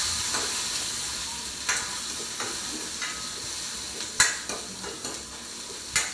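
Hot oil sizzling in a small kadai as mustard seeds, onion, chilli and curry leaves fry for a tempering, the sizzle easing a little after the start. A metal spoon stirs and clicks against the pan a few times, most sharply about halfway through.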